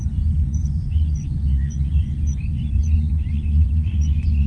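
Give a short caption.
Wind rumbling on the microphone.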